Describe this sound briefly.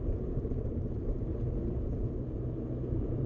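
Wind rumbling on the microphone and the rolling noise of a mountain bike in motion.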